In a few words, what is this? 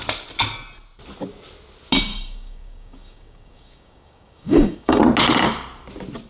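hammer on anvil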